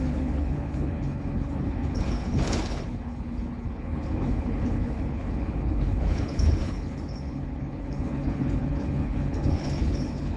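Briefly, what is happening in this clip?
Optare Solo M880 bus's diesel engine heard from inside the passenger saloon as the bus pulls away.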